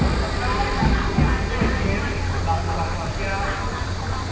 Ln., Sanshu Rd., Sanxia Dist., New Taipei City - the funeral
Next to the funeral is being held, Traffic Sound, Cicada sounds
Binaural recordings, Sony PCM D50+Soundman okm
New Taipei City, Taiwan, 8 July 2012